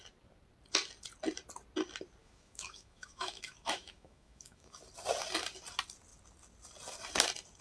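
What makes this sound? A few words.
ice chewing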